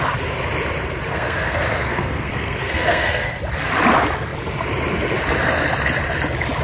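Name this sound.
waves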